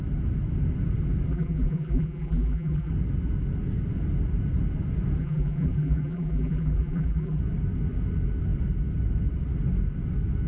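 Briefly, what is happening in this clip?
Boeing 737-800 cabin noise in flight: the steady low rumble of the jet engines and rushing air.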